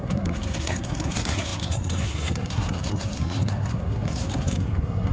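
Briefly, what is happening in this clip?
LEGO train running on its plastic track.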